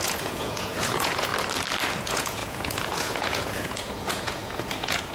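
Plastic piping bag crinkling faintly in scattered small crackles as ricotta cream is scraped into it with a spatula.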